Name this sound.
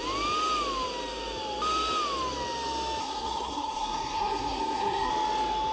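vacuum cleaner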